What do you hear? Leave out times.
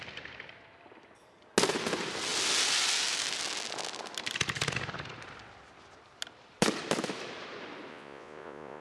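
Aerial fireworks display.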